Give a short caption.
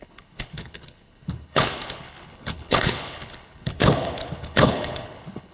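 Ridgid 18-gauge pneumatic brad nailer firing nails into a wooden beam.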